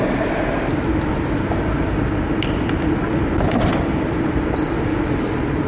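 Steady hum of showroom background noise, with a sharp click about two and a half seconds in and a louder knock about a second later. A thin, steady high tone starts about four and a half seconds in.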